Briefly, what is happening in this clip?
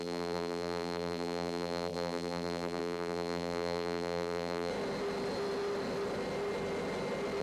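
Helicopter engine and rotor noise heard from inside the cabin: a loud, steady drone with a constant high whine over it.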